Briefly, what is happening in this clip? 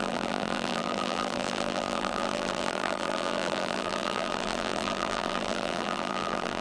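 Diesel engine of a tracked earthmoving machine running steadily.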